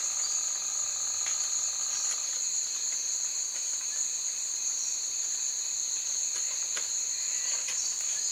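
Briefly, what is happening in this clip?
Night insect chorus of the tropical forest: a steady, high, shrill insect trill holds throughout.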